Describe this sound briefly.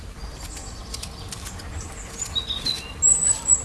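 Birds calling in short, high notes at intervals, with scattered light clicks and knocks.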